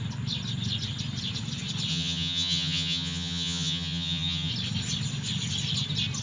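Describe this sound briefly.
Steady high-pitched insect chorus over a low background rumble.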